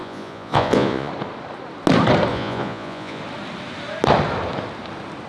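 Aerial firework shells bursting: about five sharp bangs, two of them in quick pairs, each trailing off in a rolling echo.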